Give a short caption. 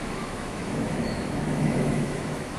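Steady room hum and hiss while a marker writes on a whiteboard.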